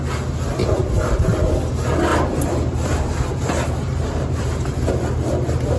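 Cloth rag wiping and rubbing across the sanded steel underside of a 1960 Cadillac hood in irregular scrubbing strokes, over a steady low hum.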